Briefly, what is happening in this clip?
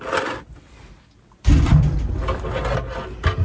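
Handling noises of a new whole-house water filter cartridge being fitted into its clear plastic housing.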